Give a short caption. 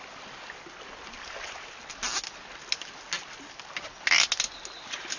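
Gentle lapping of seawater at the shore.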